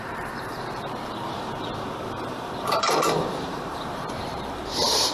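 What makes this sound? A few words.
metal ladder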